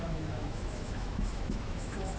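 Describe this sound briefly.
Marker pen writing on a whiteboard: faint strokes.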